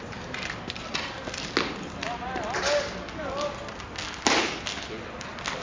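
A single sharp pop of a baseball smacking into the catcher's mitt about four and a half seconds in, after a pitch. Before it, players' shouted chatter carries across the field.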